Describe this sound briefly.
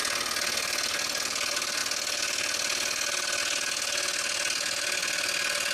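Scroll saw cutting thin Baltic birch plywood, the recording sped up about eightfold, so the blade's cutting becomes a fast, high-pitched mechanical clatter with frequent brief dips.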